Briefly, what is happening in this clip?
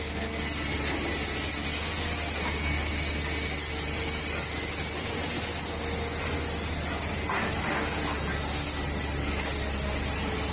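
Heavy scrap-handling machinery running: a steady engine drone with a constant hiss, and a few metal clanks.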